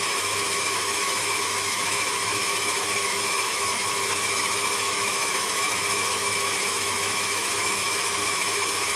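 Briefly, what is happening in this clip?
Electric stand mixer running at a steady speed, its flat beater mixing chocolate cake batter in a stainless steel bowl.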